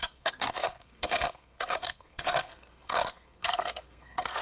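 Small metal hand hoe chopping and scraping into stony earth: a quick series of sharp strikes, about two a second, with a gritty scrape and the odd clink of the blade on stones.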